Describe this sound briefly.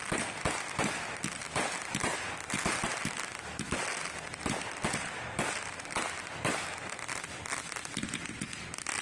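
Aerial fireworks going off in quick succession: a dense run of sharp bangs and pops.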